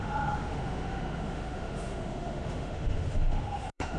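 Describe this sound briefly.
TTC subway train slowing to a stop: a steady rumble under a motor whine that falls in pitch as the train brakes, with a few low thumps.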